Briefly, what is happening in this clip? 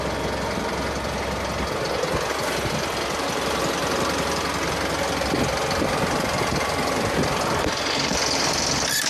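Isuzu Elf truck's engine idling steadily.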